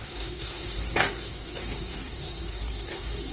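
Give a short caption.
Metal spatula scraping and tapping against a wok as minced garlic fries in oil: a quick run of sharp scrapes and clicks over a sizzle.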